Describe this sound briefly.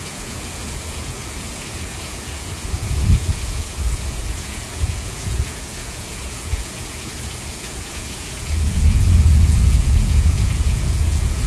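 Heavy rain pouring steadily, with water streaming off a roof edge, under a thunderstorm.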